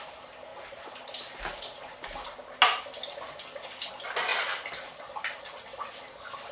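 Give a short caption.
Hot oil sizzling steadily in an electric deep fryer as battered green tomatoes fry.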